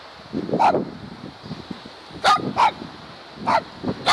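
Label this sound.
dog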